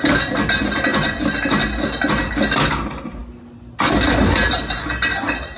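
Spinning ceiling fan blades striking a hammer held in their path, a rapid clattering rattle with one sharp crack about two and a half seconds in. The clattering stops for about a second, then starts again loudly.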